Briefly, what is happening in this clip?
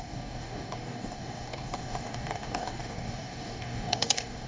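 Light clicks and taps from small lab containers and straws being handled.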